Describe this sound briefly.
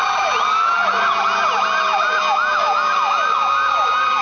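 Several fire truck sirens sounding at once as the trucks drive past, slow wails overlapping with fast yelping sweeps.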